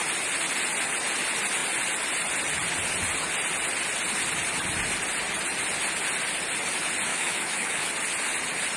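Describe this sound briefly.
Heavy rain falling steadily: a loud, even hiss of raindrops with no break.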